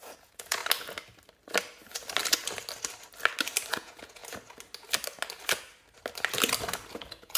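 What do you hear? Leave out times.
Sticky slime being squeezed and pulled out of a plastic palette tray by hand: a dense run of wet clicking and crackling.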